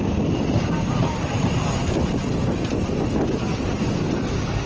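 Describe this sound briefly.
A moving passenger train heard from an open carriage window.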